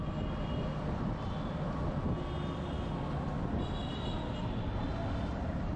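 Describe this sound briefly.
Riding inside a CNG auto-rickshaw: its small engine running under steady road and street-traffic noise.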